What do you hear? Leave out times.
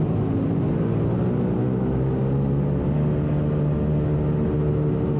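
Racing mini bike's small engine running hard and loud, its pitch climbing and dropping several times as the throttle is opened and rolled off.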